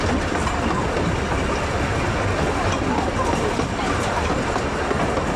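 A 20-inch gauge miniature railway train running, heard from inside a moving coach: a steady rumble of wheels on track with many small irregular clicks and knocks.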